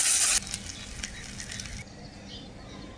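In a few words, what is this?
hiss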